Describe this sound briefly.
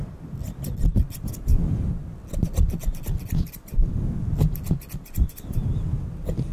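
Steel hair-cutting scissors snipping close to a microphone's furry windscreen, in about four quick runs of snips, with low rubbing and rustling from the fur being handled between them.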